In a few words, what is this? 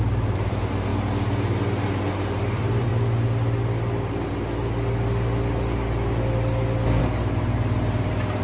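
chiller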